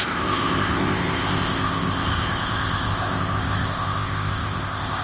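Road traffic on a wet street: a motor vehicle running past with a steady low engine rumble that swells and eases. Two sharp clicks right at the start.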